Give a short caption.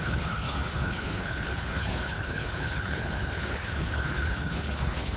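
Outdoor background.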